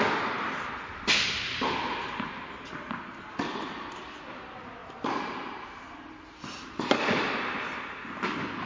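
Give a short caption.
Tennis ball bounced on a hard court and struck by a racket on serves, a string of sharp pops and smacks, each ringing on in a long echo around a large indoor tennis hall.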